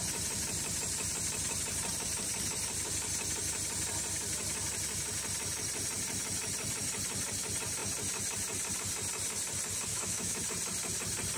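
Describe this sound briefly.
HighTex 7273CNC heavy-duty programmable pattern sewing machine running steadily, stitching a pattern through stiff winch-strap webbing with very thick thread: a fast, even chatter of needle strokes over a steady high hiss.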